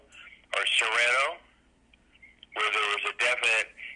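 A man talking, with a pause of about a second midway through.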